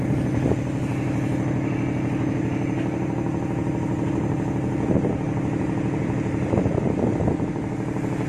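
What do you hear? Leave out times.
An engine runs steadily at one constant speed.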